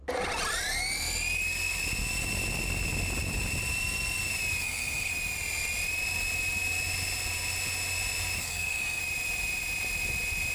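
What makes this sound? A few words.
RC helicopter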